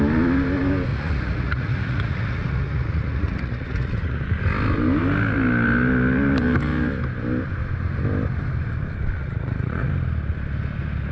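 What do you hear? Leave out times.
300cc two-stroke enduro motorcycle being ridden, its engine revving up and falling back again and again as the throttle is opened and closed.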